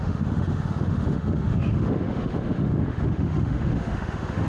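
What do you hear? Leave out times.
Motorcycle riding along a road: engine and road noise with wind rumbling on the microphone, rising and falling with no pauses.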